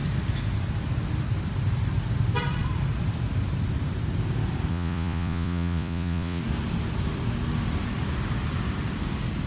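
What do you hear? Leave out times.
Outdoor ambience: a steady, pulsing high insect chirring over a low rumble of distant traffic.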